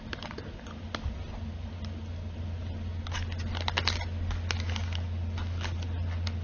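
A sour lemon gumball being chewed close to the microphone: faint scattered clicks and crunches, busiest around the middle, over a steady low electrical hum.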